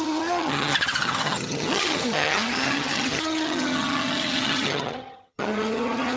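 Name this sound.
race car engine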